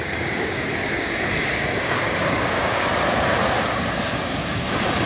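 Small waves breaking and washing up on a beach: a steady rush of surf.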